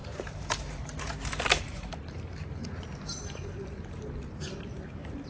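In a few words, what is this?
plastic container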